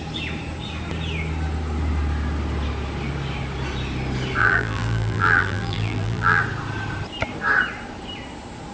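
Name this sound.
crow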